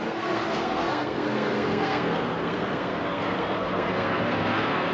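Several street stock race cars' engines running together around a short oval track, a steady mechanical drone.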